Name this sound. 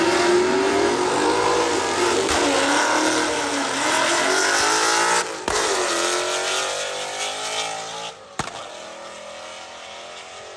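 car engine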